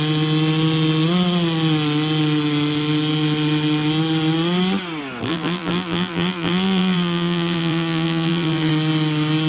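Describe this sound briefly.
Rebuilt Stihl 381 two-stroke chainsaw at full throttle cutting through a log.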